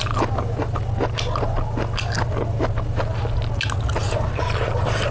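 A person chewing and biting pork close to the microphone: irregular wet mouth clicks, with a few sharper crunchy bites, over a steady low hum.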